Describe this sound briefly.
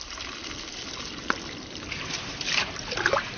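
Rice being washed in a large metal pot: water runs and splashes over the grains, and hands stir and rub the wet rice in the water.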